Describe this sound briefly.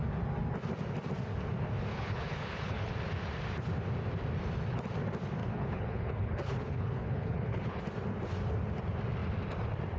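Grucci aerial fireworks display.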